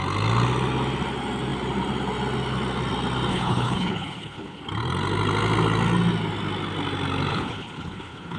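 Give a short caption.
Kubota tractor's diesel engine working hard under load as it pushes a front blade of mud through flooded paddy.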